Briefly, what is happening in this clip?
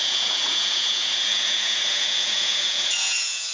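Table saw starting up, its blade whining steadily.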